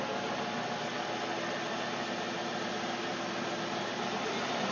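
Monarch 10EE lathe spindle running under its DC drive, a steady, fairly quiet machine hum that grows a little louder near the end as the speed is turned up toward 3,000 RPM.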